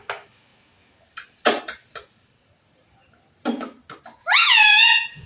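Indian ringneck parakeet calling: a few soft quick clicks, then short harsh sounds, then one loud call about a second long near the end.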